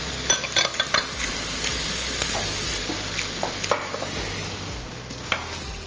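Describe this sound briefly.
Minced meat with onion, carrot and tomato sauce sizzling in a frying pan as it is stirred, with scattered clicks and scrapes of the utensil against the pan.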